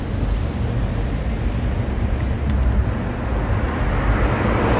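Steady low rumble of street traffic, swelling as a vehicle passes near the end.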